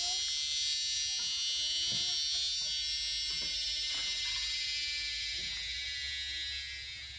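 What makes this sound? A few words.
buzz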